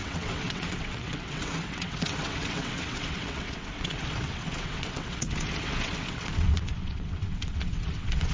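Hail and heavy rain drumming on a pickup truck's camper shell, a dense steady patter with many sharp ticks of hailstones striking. A low rumble of thunder comes in about two-thirds of the way through.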